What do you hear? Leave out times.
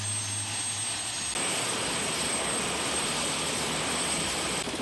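Bell UH-1Y Venom helicopter running on the ground, its turbine engines and rotor making a loud, steady noise.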